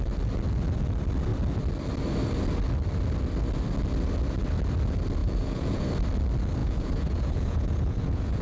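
Heavy wind buffeting on the microphone of a motorcycle at about 105 km/h, with the engine running steadily at high revs beneath it.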